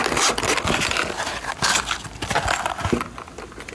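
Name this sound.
zipper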